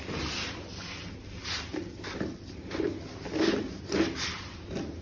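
Pin brush drawn through a dog's curly, woolly coat in soft, repeated strokes, about two a second.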